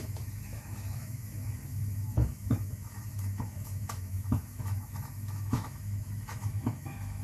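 Light clicks and knocks of hands handling a plastic lunch box and bread rolls, with a sharper knock about two and a half seconds in, over a steady low hum.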